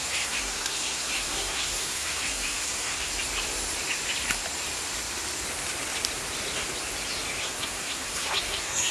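Rural outdoor ambience: a steady background hiss with scattered short bird chirps and a faint, steady high-pitched whine, and a brief held whistle-like call near the end.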